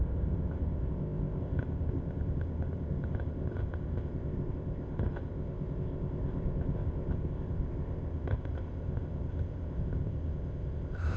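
Steady low rumble of a car in motion, heard from inside the cabin, with a few faint ticks.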